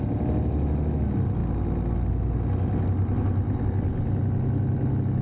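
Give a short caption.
Mercedes-Benz O530Ü Citaro city bus heard from on board, its OM906hLA six-cylinder diesel running through the ZF automatic gearbox.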